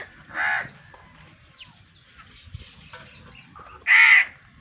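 A crow cawing: two caws in quick succession at the start and a third, louder caw about four seconds in. Fainter small-bird chirps can be heard between them.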